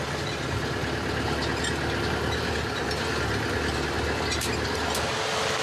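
Steady engine and road rumble of a vehicle driving over a bumpy dirt road, heard from inside the vehicle, with a few short sharp rattles, the loudest about four and a half seconds in.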